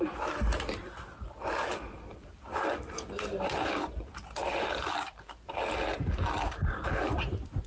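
A hairbrush dragged through long wet hair in repeated faint strokes at an uneven pace.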